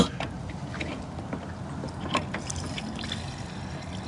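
Gas-and-oil fuel mix being poured into a chainsaw's fuel tank, a steady trickling pour. There is a sharp click near the start and a fainter one about halfway through.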